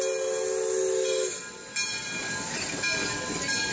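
The steam whistle of the Dixiana, a Shay geared steam locomotive, blowing a steady chord of several notes with a hiss of steam, cutting off about one and a half seconds in. The clattering, rumbling noise of the train pulling away follows.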